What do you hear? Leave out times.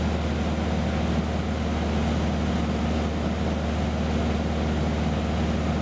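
A Cessna 150H's four-cylinder Continental O-200 engine and propeller drone steadily from inside the cabin in flight, with a deep, unchanging hum.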